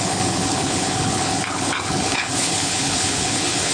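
Chopped onion, garlic paste and whole spices sizzling steadily in hot oil in a wok, with a few quick knocks about two seconds in as the spatula strikes the pan.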